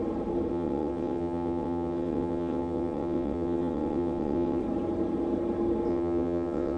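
Steady machine hum with a strong low held tone and fainter higher tones over a low rumble, unchanging throughout.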